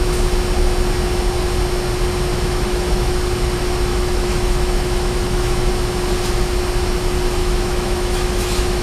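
Duramax LMM 6.6-litre turbo-diesel V8 idling steadily after maintenance, a low rumble with a constant whine over it.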